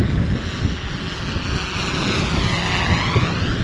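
DJI Mavic 3T quadcopter flying in Sport Mode, its high propeller whine swelling and sweeping in pitch as it passes, loudest around three seconds in. Wind buffets the microphone underneath.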